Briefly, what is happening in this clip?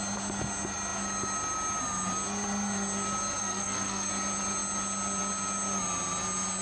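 Electric motor and propeller of a small foam delta-wing RC plane buzzing in flight, its pitch stepping up and down with the throttle.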